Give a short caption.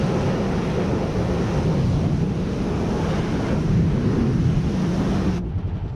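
Gas-engine pressure washer, a Stihl RB 400, running steadily while its wand sprays a hissing jet of water against house siding.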